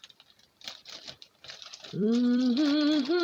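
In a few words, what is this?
humming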